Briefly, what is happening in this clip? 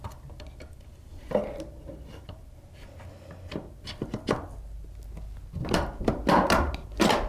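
Scattered light clicks and knocks of a spiral balance tensioning tool and the balance's metal pin as the balance is turned, pulled down and pushed into the tilt window's shoe, with a few louder knocks later on.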